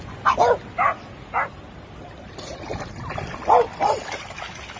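French bulldog giving short, sharp barks or yips: four in quick succession in the first couple of seconds, then two more close together about four seconds in.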